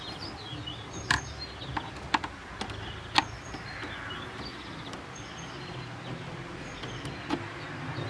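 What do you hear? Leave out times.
Small birds chirping repeatedly over a steady outdoor background hum, with a few sharp clicks and taps from parts being handled in a car's engine bay.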